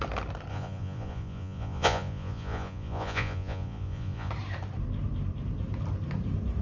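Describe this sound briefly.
Glass marbles rolling down a wooden zigzag marble run and clicking against each other and the wood, with scattered sharp clacks.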